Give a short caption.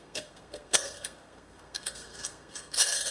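Wire crankshaft and thin tin can clicking, clinking and scraping as the wire is fitted through the holes in the can's side. Scattered light clicks throughout.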